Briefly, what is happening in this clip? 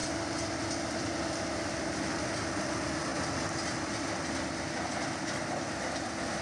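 Case IH sugarcane harvester cutting standing cane, with the tractor running alongside it: a steady engine drone with a constant hum.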